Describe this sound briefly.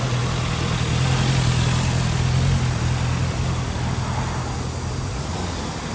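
A car driving slowly past.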